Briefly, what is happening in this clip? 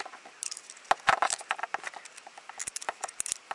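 Metal and plastic parts of a pneumatic pin nailer and its CO2 regulator being handled and fitted together by hand: a quick run of sharp clicks, taps and rattles.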